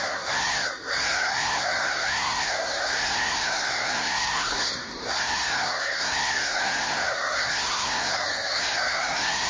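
Brushless motors and ducted propellers of a GEPRC CineLog35 3.5-inch cinewhoop FPV drone whining, heard from the onboard camera. The pitch swings up and down constantly with the throttle, with a few brief drops where the throttle is cut.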